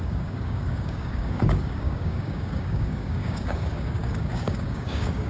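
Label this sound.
wind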